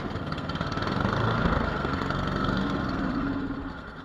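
Tecumseh HMSK80 8 hp single-cylinder engine of a Toro Power Max 826 LE snowblower running steadily just after starting, its fuel valve shut off so it runs itself out of gas. The sound grows quieter over the last second.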